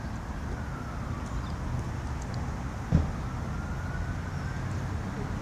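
Steady low rumble of distant road traffic, with a faint siren slowly falling and then rising in pitch. Two dull knocks, one a little past halfway and one at the very end.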